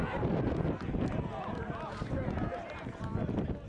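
Several people shouting and cheering at once as a goal is scored in an amateur football match.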